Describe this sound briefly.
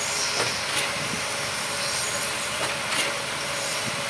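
Truck-mounted concrete boom pump running while pumping concrete.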